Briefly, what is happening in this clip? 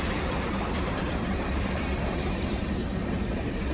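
A freight train's tank cars and covered hopper cars rolling past close by: a steady, heavy rumble of steel wheels on rail.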